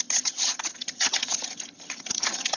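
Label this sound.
card pack wrapper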